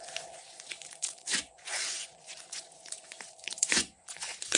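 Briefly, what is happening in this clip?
Thick glossy slime being pressed and stretched by hand, with irregular crackling pops and squishes of trapped air.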